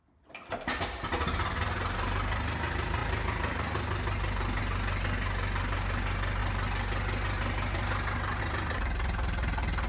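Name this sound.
car engine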